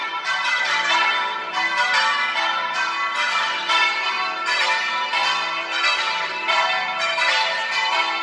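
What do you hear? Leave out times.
Church tower bells ringing a festive peal.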